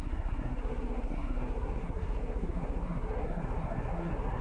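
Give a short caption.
Helicopter main rotor: a fast, even train of low blade thumps over a steady low drone with several held tones. These are the impulsive low-frequency pressure pulses of a large-diameter rotor's blades passing through the wake of the blades ahead.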